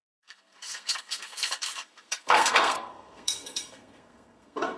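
Steel snow plow hardware being handled: the coil tension springs, hooks and a wrench on the steel blade clatter and rattle, with a loud ringing clank about two and a half seconds in and two more clanks near the end.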